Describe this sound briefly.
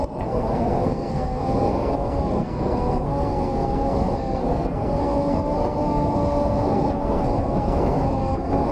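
Parrot Disco's electric motor and pusher propeller whining in flight, the pitch wavering up and down with throttle changes, over steady wind rush on the onboard microphone.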